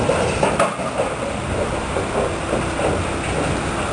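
Longhorn cattle moving inside a wooden-slatted stock trailer, with hooves and bodies clattering and knocking against the boards over a steady low rumble.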